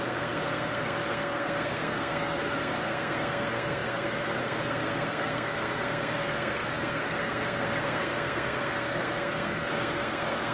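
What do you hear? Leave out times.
A machine running steadily: an even rushing noise with a constant mid-pitched whine that never changes.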